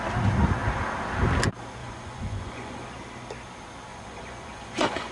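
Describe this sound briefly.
Tennis balls struck with racquets.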